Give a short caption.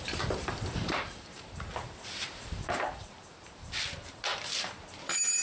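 Allen key working the mounting-bracket bolt on a motorcycle exhaust muffler: irregular metal clicks, scrapes and rattles of the tool in the bolt head and bracket.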